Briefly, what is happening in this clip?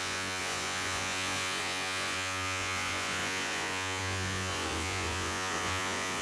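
Pressure washer running: a steady motor-and-pump hum under the loud hiss of the water jet blasting grime off an engine.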